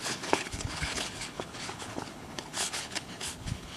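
Printer paper being creased by hand into a box-pleated origami grid: soft rustling with scattered small crisp clicks as fingers pinch a pleat flat.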